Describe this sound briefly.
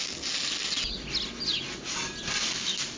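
Shredded potato sizzling as it fries in a hot square pan.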